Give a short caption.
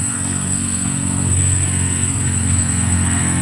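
Insects in the swamp vegetation keep up a steady high-pitched buzz over a low engine rumble.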